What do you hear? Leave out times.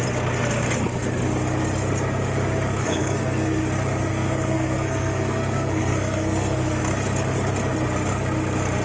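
Farm tractor's diesel engine running steadily under load while pushing soil with a front dozer blade.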